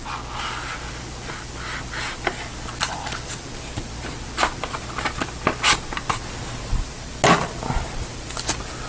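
Hands opening a small cardboard trading-card box: faint scraping and rustling of the card stock, with a few sharp clicks and ticks, the loudest about three-quarters of the way through.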